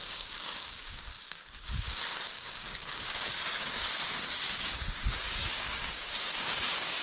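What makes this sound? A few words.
rustling leaves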